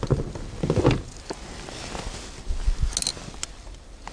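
Handling noise from rebaiting a float-fishing hook: soft rustles and small knocks, a few low thumps about a second in and a sharp click about three seconds in.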